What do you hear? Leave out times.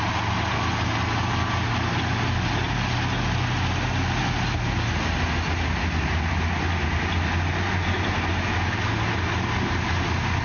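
Heavy diesel engine of earthmoving machinery running hard and continuously, its low note stepping up and down a few times as the load changes.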